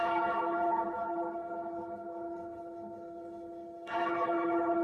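A large bell tolls twice, about four seconds apart, each stroke ringing on and slowly fading. It is a recorded bell laid over the pictures as an intro.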